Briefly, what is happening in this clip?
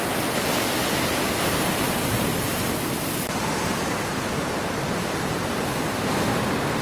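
Ocean surf: waves breaking and whitewater rushing, a steady wash of noise.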